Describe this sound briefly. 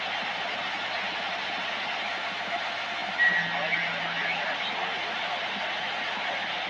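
Steady hiss of band noise from a Ranger 2995 DXCF CB base station receiving on channel 17, 27.165 MHz AM. A few faint, brief heterodyne whistles sound in the noise.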